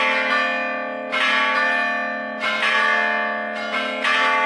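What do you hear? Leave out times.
Full peal of four church bells hanging still in an open concrete campanile, struck rather than swung.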